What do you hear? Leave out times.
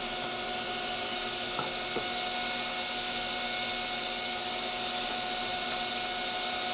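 Powermatic table saw and shop dust collector running.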